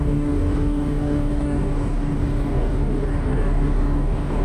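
Quest Kodiak's Pratt & Whitney PT6A turboprop engine and propeller running steadily at takeoff power during the takeoff roll, an even drone with a constant hum.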